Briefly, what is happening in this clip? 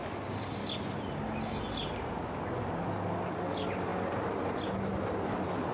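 Bumblebee buzzing in flight, a low hum that slowly grows louder, with short bird chirps repeating in the background.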